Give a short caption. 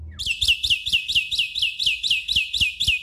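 Black-winged starling (jalak putih) singing.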